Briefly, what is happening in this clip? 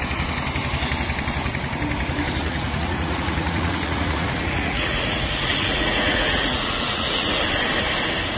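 Oxy-fuel cutting torch hissing steadily as it cuts into the steel pin boss of a JCB 3DX backhoe bucket, throwing sparks, to remove the worn pin bush.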